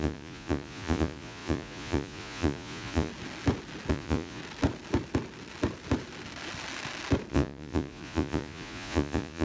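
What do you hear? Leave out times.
Fireworks display.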